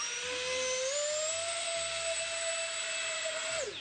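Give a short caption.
A 70 mm electric ducted fan on a radio-controlled hydroplane boat whines steadily at high throttle as the boat planes.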